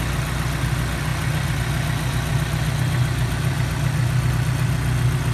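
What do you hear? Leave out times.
A 2013 Morgan Plus 4's Ford four-cylinder engine idling steadily, heard close up with the bonnet open.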